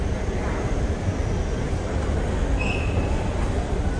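Steady low rumble of a moving escalator, heard from on the escalator, mixed with the hum of a large station hall. A brief high squeak or beep comes about three seconds in.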